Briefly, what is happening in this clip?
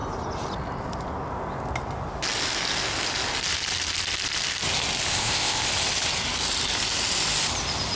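Meat sizzling as it fries in a cast-iron skillet over a wood fire.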